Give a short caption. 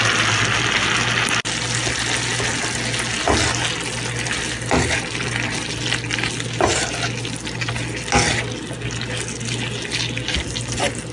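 Seaweed stems and sliced onion stir-frying in a wok.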